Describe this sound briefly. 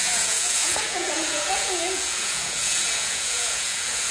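People talking indistinctly over a steady hiss.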